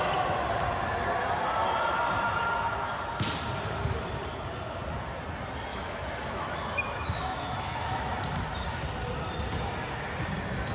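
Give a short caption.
Indoor volleyball play in a reverberant gym: ball thumps, sneakers squeaking on the hardwood court, and players' voices.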